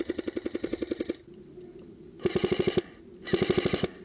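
Airsoft G3 replica rifle firing three full-auto bursts, a rapid even rattle of about a dozen shots a second. The first burst lasts about a second; two shorter bursts of about half a second follow.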